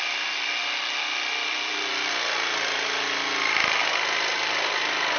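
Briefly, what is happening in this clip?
Electric jigsaw cutting through a wooden board, a steady buzz whose pitch wavers slightly as the blade works through the wood.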